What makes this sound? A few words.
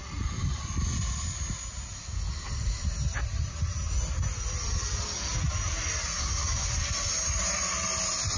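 drone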